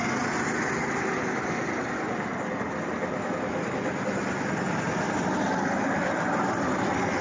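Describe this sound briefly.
Go-kart engines running as karts lap a wet track, rising and falling in pitch.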